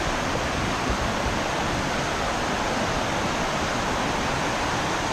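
A rocky river running over rapids: a steady, even rush of water.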